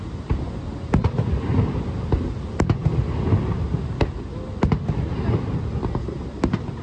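Aerial firework shells bursting, a sharp bang every second or two, over a steady low rumble.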